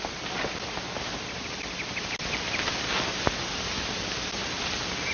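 Steady hiss of outdoor background ambience on an old television soundtrack, with a few faint high chirps and one short click.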